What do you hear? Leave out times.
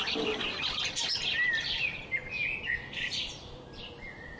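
Zebra finches chirping.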